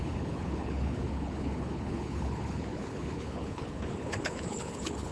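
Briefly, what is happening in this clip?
Road traffic on a busy multi-lane city street: cars and trucks passing steadily.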